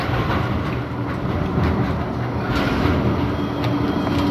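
Bombardier Flexity 2 tram approaching along street-running track, its wheels running on the rails, with a steady whine joining about three seconds in.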